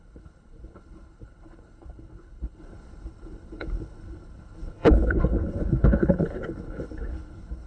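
Underwater speargun shot: one sharp crack about halfway through, followed by a couple of seconds of knocking and rumbling that die away.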